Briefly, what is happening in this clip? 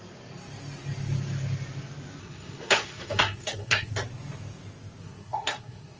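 A hand-pump pressure spray bottle misting plants.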